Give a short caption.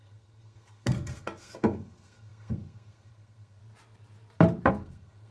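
Knocks, taps and clatter of hand tools and timber being handled.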